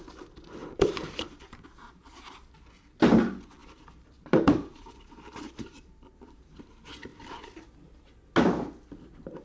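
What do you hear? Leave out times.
Trading-card hobby box being opened by gloved hands: rustling and tearing of packaging.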